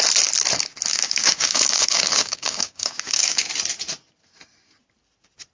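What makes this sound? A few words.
plastic wrap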